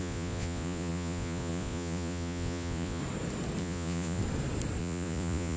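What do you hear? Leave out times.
Wood campfire crackling with scattered sharp pops, over a steady high-pitched insect drone and a low, even rushing background.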